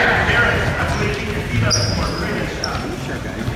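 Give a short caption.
Basketball being dribbled on a hardwood gym floor during a game, with voices from the crowd and players echoing in the gym.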